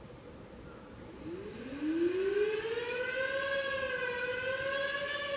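Sireno UA electric siren, run on 24 volts, heard from about 75 feet away. It winds up from about one and a half seconds in, rising in pitch for about two seconds, then holds a steady, slightly wavering wail.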